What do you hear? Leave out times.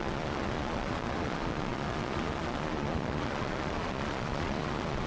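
Quad (ATV) engine running hard at speed, largely buried under loud wind rushing over the onboard microphone.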